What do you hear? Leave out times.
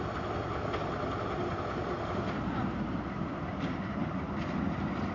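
TU2 diesel-electric narrow-gauge locomotive running.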